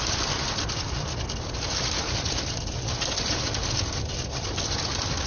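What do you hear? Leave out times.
Wind buffeting the microphone with an uneven low rumble and light crackle, while the tyre noise of a passing car fades away in the first moments.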